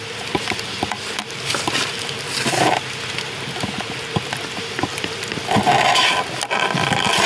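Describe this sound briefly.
Outdoor ambience of irregular crackling clicks and rustles over a faint steady hum.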